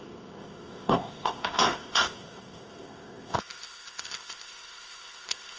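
A few short, light clicks and taps in quick succession as hands handle small 3D-printer parts on a workbench.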